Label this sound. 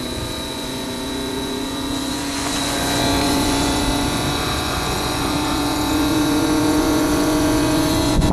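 heat pump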